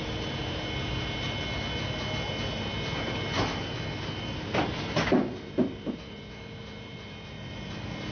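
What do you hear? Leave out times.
Grapple-equipped scrap-handling crane running, its engine and hydraulics making a steady drone with a few held whining tones as it lifts a steel lattice conveyor frame.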